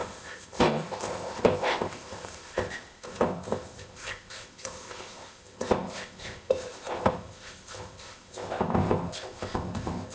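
Wooden spoon stirring egg and sugar in a glass mixing bowl: irregular scraping, with sharp taps of the spoon against the glass.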